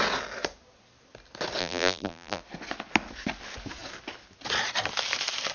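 A cardboard shipping box being unsealed and opened. First comes a short tearing burst as the packing tape is pulled away. Then the cardboard flaps and the bubble-wrap packing inside rustle and crinkle with many small sharp crackles.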